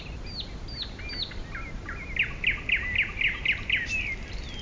Nötö, Finland - Night-time birds on Nötö
Bird calls from the trees on Nötö in the night, around 23:30, with the sun barely gone down.